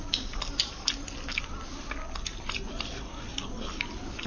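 Wet chewing and small, irregular mouth clicks of people eating syrupy rasgullas.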